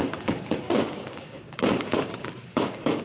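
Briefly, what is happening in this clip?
Aerial fireworks bursting.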